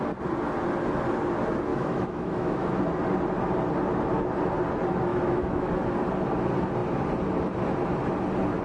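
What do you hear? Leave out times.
Ship's engines and deck machinery running, a loud, steady drone with a constant hum of several tones, mixed with rushing air and water.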